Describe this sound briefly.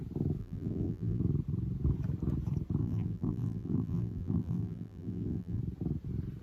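A domestic tabby cat purring steadily and faintly while being stroked.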